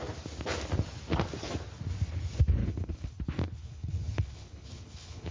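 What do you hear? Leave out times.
Uneven low rumbling and thumping with rubbing sounds, the handling noise of a handheld phone's microphone being jostled, with scattered light clicks.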